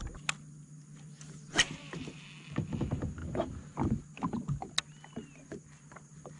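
Knocks and clicks of a paddle and fishing rod being handled against a plastic fishing kayak as the angler stows the paddle and casts. A sharp click comes about two seconds in, and a cluster of duller knocks follows around the cast.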